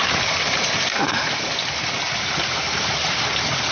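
Water running steadily in a concrete channel, with a couple of brief splashes near the start and again about a second in as a hand reaches into the water.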